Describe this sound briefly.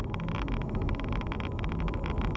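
A Chrysler Crossfire driving on the highway, heard from inside the cabin: a steady low engine and road rumble with a fast, irregular rattle of clicks on top.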